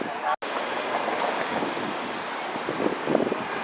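Busy city street ambience: a steady hum of traffic with passers-by talking. About half a second in, the sound drops out completely for a moment.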